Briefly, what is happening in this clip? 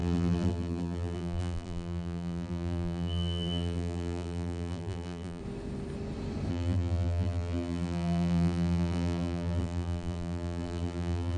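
Scania OmniCity double-decker bus's diesel engine and drivetrain heard from inside the lower deck while the bus drives.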